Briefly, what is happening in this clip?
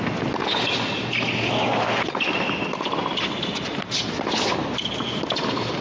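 A string of sharp tennis racket-on-ball hits during a baseline rally on a hard court, over steady background crowd and court noise.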